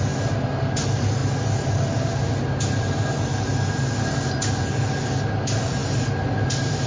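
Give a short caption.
Spray gun hissing steadily as it mists a thin coat of clear leather lacquer onto a leather seat, with a steady tone running through the hiss. The hiss cuts out briefly many times, and sharp clicks come about twenty times.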